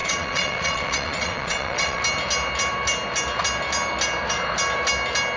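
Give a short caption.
A freight train's cars rumble past a grade crossing.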